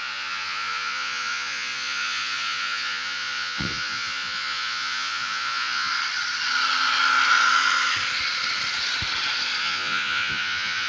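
Model locomotive of the SNCF CC 40101 running on test with its small electric motor whining steadily, the whine swelling about six and a half to seven and a half seconds in. A single knock about three and a half seconds in and a few light clicks later on.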